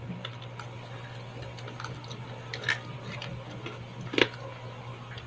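Small clicks and crunches of crispy fried pork being eaten and pulled apart by hand, with sharper clicks about two and a half and four seconds in, over a steady low hum.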